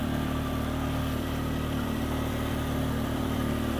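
Polaris Sportsman ATV engine running steadily under load as the quad pulls uphill through deepening snow, with a faint steady whine above the engine note.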